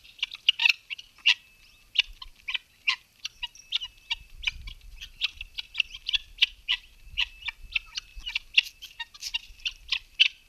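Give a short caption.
Birds calling.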